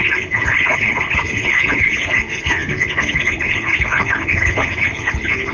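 Long green chillies frying in hot oil in a wok: a steady sizzle full of small, quick crackles and spits.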